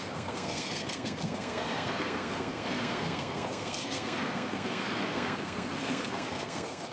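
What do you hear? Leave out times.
Tobu 30000 series electric commuter train passing close by at speed: a steady rush of running noise, with the wheels clacking over rail joints.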